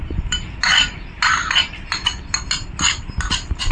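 Metal spoon scraping and clinking against a small ceramic plate and the rim of a metal kadhai as chopped nuts are pushed off the plate: a quick, irregular run of light clicks and scrapes.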